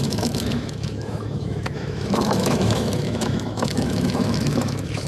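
Gill net being hauled over the side of a small boat by hand: irregular knocks, clicks and rattles of the wet net against the hull, over a low steady hum.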